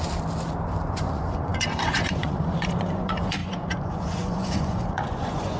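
Light clicks and knocks of objects being handled, a small cluster about one and a half seconds in and the loudest single knock about three seconds in, over a steady low rumble.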